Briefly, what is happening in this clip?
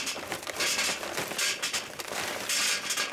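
Grillis charcoal briquettes poured from their bag into a metal chimney starter.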